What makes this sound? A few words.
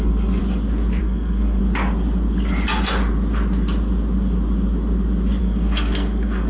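engine hoist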